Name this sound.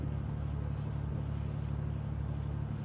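engine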